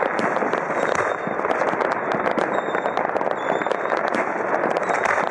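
Many fireworks and firecrackers going off at once: a dense, unbroken crackle of bangs and pops with no pause.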